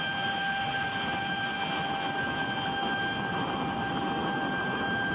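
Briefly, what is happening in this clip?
Tsunami floodwater rushing through the streets in a loud, steady rush of noise, with a steady high-pitched tone held unchanged above it.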